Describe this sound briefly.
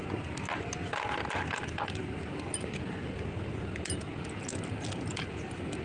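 Broken slate pencil sticks clinking and rattling against each other in a plastic bowl as hands stir and scoop them.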